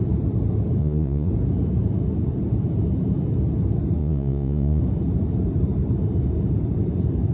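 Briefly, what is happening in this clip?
Steady in-flight cabin noise of an Embraer 175 jet: the low, even rush of airflow and its General Electric CF34 turbofan engines, heard from a window seat over the wing, with faint steady high tones above it.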